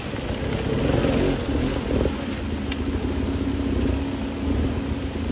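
Enduro dirt bike engine revving as it climbs a steep, rooty slope: the revs rise and fall, then hold fairly steady for a couple of seconds.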